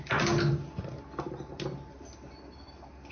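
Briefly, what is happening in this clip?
Kitchen knife scraping and peeling a carrot held in the hand, in many short, quick strokes.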